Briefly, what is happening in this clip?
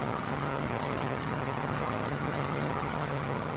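Mashed boiled potatoes being tipped into a large stainless steel pot of pav bhaji base and stirred in with a metal ladle.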